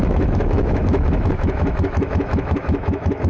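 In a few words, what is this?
boat engine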